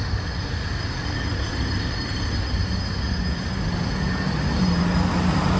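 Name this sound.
engine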